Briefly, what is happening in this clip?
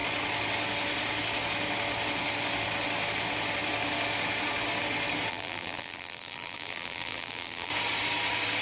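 Band sawmill cutting a large slab from a big log: the blade's steady hiss through the wood over the machine's constant hum.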